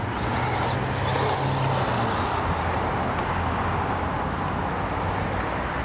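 Brushless electric motor (Neu 1515/2Y) of a 1:8 RC short course truck whining in a few short rising sweeps as it accelerates across the grass, over a steady rushing noise.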